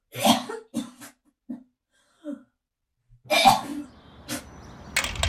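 A person retching and coughing while crouched over a toilet, in a string of short gags, the loudest about halfway through.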